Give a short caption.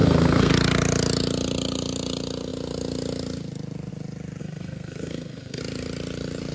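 Buggy's single-cylinder Duromax 7 hp small engine running at high revs as the buggy drives laps.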